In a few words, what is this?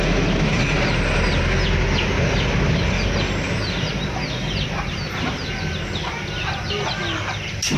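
birds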